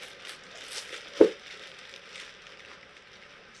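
Clear plastic bag crinkling and rustling as a mask wrapped in it is handled and lifted, with small crackles and one sharp knock about one and a half seconds in.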